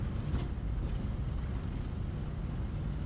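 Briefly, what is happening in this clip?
A moving car's engine and tyre noise: a steady low drone over an even road rumble.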